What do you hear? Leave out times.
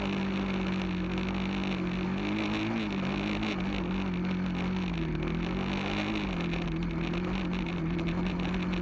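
Off-road vehicle engine running as it is ridden along a trail.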